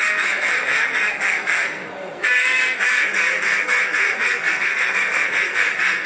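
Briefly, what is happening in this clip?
Duck call blown in contest style, imitating a hen mallard: long runs of fast, evenly spaced short quacking notes.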